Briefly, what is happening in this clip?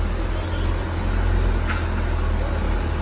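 Heavy diesel truck engines running with a deep, continuous rumble as loaded trailer trucks work on a steep climb.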